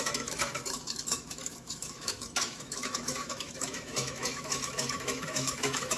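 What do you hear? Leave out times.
Wire whisk beating a creamy mayonnaise, oil and vinegar dressing in a stainless steel mixing bowl: a rapid, steady run of wire clicking and scraping against the metal.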